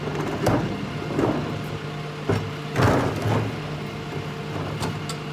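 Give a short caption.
Rear-loader garbage truck idling with a steady low hum.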